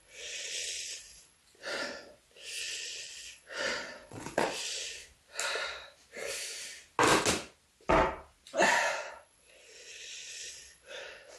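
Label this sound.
breathing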